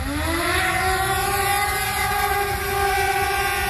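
Small quadcopter drone's motors spinning up for takeoff: a whine that rises in pitch over about the first second, then holds steady as the propellers lift it off the pad.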